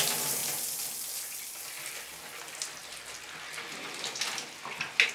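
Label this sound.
shower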